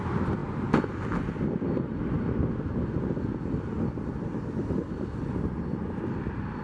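Steady low rumble of road traffic mixed with the diesel engine of an EMD GP40-2 locomotive, with one sharp click about a second in.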